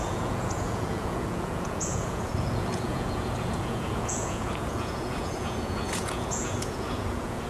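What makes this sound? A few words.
bird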